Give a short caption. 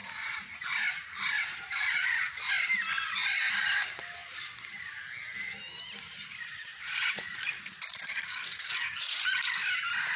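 Parrots squawking in harsh, repeated calls.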